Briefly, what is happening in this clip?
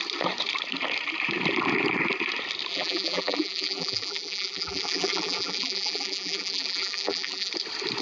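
Water noise heard through a submerged camera.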